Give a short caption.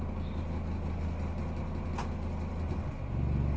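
Diesel railcar engine running while the train stands still.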